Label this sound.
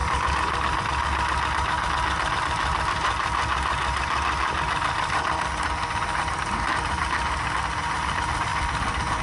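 toy motor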